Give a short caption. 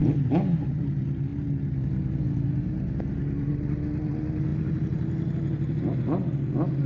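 Sport motorcycle engine running steadily.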